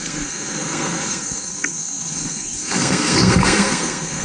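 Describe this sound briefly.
Shallow river water splashing and sloshing as a man wades and lifts a large flathead catfish out of a jon boat.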